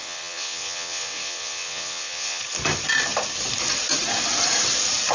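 Mutton paya cooking in an aluminium pressure-cooker pot on a gas burner: a steady sizzling hiss. About two and a half seconds in, a metal spoon stirs the pot, clinking and scraping against the metal a few times.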